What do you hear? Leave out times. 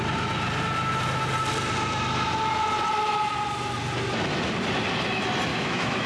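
Double-stack intermodal freight train rolling past: a steady rumble of wheels on rail with clickety-clack over the rail joints.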